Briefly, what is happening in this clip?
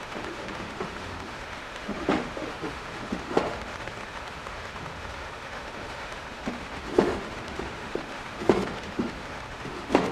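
A chef's knife chopping sweet potato on a plastic cutting board, making sharp knocks at irregular intervals, with the steady hiss of heavy rain underneath.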